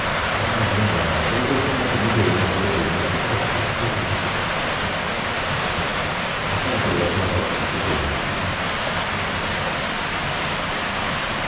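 Steady hiss-like room ambience, an even wash of noise with no distinct events, and a faint low murmur now and then.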